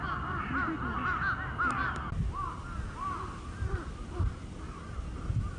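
A chorus of cicadas calling: many short arched notes repeat rapidly and overlap, thinning to scattered calls after about two seconds.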